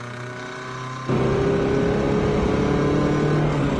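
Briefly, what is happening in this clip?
1975 Chevrolet Cosworth Vega's 2.0-litre dual-overhead-cam four-cylinder pulling under acceleration.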